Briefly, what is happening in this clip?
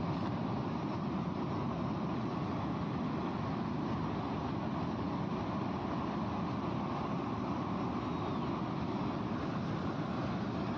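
A muddy mountain river in flood, its water rushing loud and steady.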